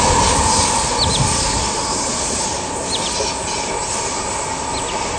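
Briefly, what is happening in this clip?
Passenger train running across a long bridge in the distance.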